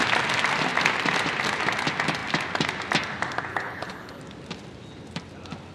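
Audience applauding, dense clapping that dies away about three to four seconds in, leaving a few scattered claps.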